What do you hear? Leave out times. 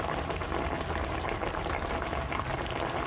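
A dense, steady crackling hiss full of tiny pops, like sizzling or heavy rain.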